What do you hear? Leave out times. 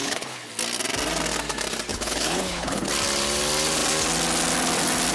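Turbocharged drag car engine revving.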